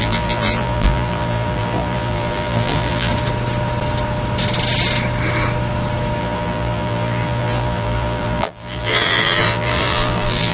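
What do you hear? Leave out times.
A steady low electrical hum with a faint whine, broken by short, irregular rubbing and brushing noises and a few sharp taps as hands and clothing move close to the microphone during signing.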